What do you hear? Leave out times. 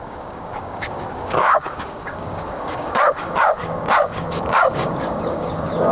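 Patterdale Terrier barking over and over for a tennis ball to be thrown. The barks are short and sharp and come in runs of two to five, with pauses between.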